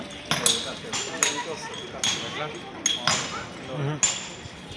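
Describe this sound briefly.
Metal bells struck about a dozen times at uneven intervals, each strike sharp with a high ringing.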